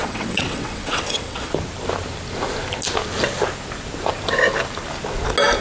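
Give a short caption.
Close-miked chewing and mouth noises of two people eating jollof rice with beef and avocado, with metal forks and spoons clicking against the plates at irregular moments.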